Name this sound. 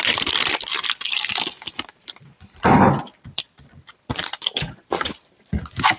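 card pack wrapper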